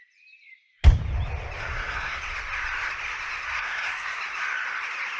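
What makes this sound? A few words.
bird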